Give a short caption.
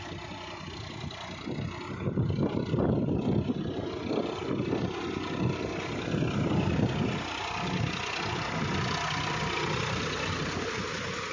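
Sonalika 42 DI tractor's diesel engine running under load as its rear rotary tiller churns a flooded, muddy paddy field.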